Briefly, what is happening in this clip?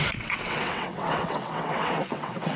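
Leaves and twigs rustling and scraping as overhanging riverside bushes are pushed aside from a small boat, with a few knocks.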